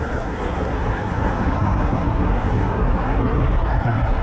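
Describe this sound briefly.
Steady rumble of city road traffic, an even low wash of noise with no distinct events.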